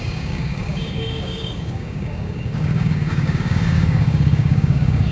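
A motorcycle engine running close by, getting louder about two and a half seconds in, over street traffic noise.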